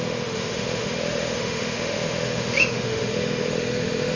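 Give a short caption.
Small boat motor running steadily at a constant speed, driving a water pump that is pushing water through a hose.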